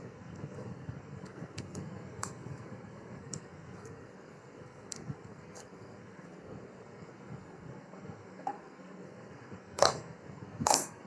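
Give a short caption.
Homemade glossy slime being poked and kneaded by hand, giving small sharp clicks and pops.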